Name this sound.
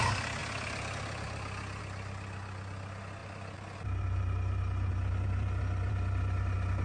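backhoe loader engine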